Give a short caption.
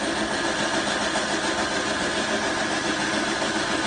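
Electric chaff cutter (9ZT-0.4 straw and grass chopper driven by a 3 kW single-phase electric motor) running steadily while straw is fed in to be chopped.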